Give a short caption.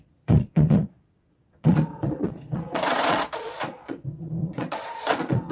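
Computerised embroidery machine (Husqvarna Viking Designer Diamond) stitching in several short runs, stopping and starting again, with near-silent pauses between the runs.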